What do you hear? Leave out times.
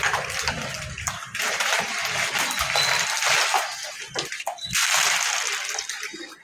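Gray (Hanuman) langurs feeding on grain scattered on concrete: irregular scuffling and rustling.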